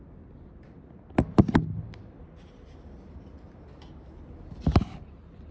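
Sharp knocks from a ceiling-fan blade and motor housing being handled: three quick knocks about one and a half seconds in, then one more about five seconds in.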